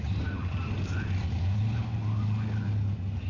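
Car engines idling at a drag strip start line: a deep, steady, uneven rumble that grows a little louder for a second or so just past the middle.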